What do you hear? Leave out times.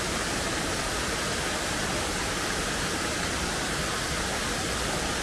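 Shiraito Falls, a wide, low curtain of many thin streams of spring water falling over a rock wall into the pool below, splashing in a steady, unbroken rush.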